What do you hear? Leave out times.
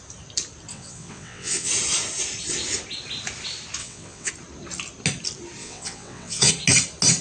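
Metal fork clicking and scraping against a ceramic plate while noodles are eaten, with chewing between strokes.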